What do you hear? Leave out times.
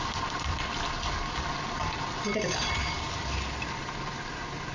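Cornflake-coated idli pieces deep-frying in hot oil with a steady sizzle. A metal slotted spoon stirs them and knocks against the iron pot.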